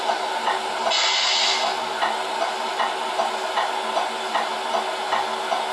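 Tipper hydraulics of a 1/14 RC MAN TGX 8x4 halfpipe tipper truck raising the bed: a steady mechanical hum with a light tick about two or three times a second. A brief hiss comes about a second in.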